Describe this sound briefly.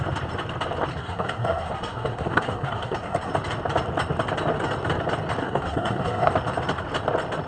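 The chain lift of the Racer 75 wooden roller coaster hauling the train up the lift hill: a steady, rapid clatter of chain and ratchet clicks.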